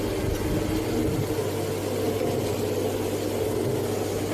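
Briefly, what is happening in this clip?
Long cotton wick making machine running with a steady motor hum, with a few light clicks and knocks scattered through.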